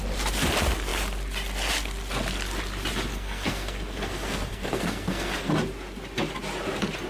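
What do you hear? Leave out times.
Footsteps crunching over loose debris, with irregular knocks, scrapes and rustling of clothing, under a steady low rumble.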